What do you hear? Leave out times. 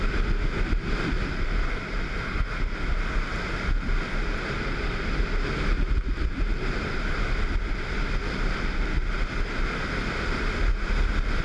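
Wind buffeting the microphone during a downhill ski run, over the steady hiss and scrape of skis carving groomed snow.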